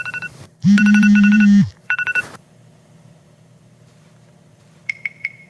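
Phone alarm beeping in quick high pulses, broken by a loud, low buzz lasting about a second, then beeping briefly again. About four and a half seconds in come three short, high pings.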